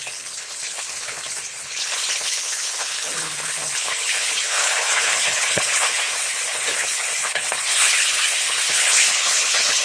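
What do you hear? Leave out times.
Whole fish frying in hot oil in a metal wok.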